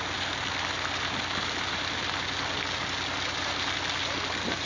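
Boat engine running steadily at low revs, a constant low drone.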